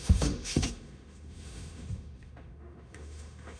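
Metal rigging hardware (shackles and carabiners) being handled and clinked together as a D-ring is set up in a break-test rig: a few short knocks in the first second, then only a low steady hum.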